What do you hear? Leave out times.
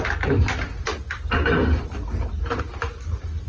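A crisp bagel chip bitten and chewed close to the microphone.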